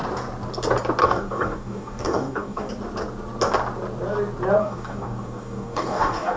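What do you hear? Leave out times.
Rod-operated table hockey game in play: irregular clicks and clacks of the metal control rods being pushed, pulled and twisted, and of the flat players striking the puck, over a steady low hum.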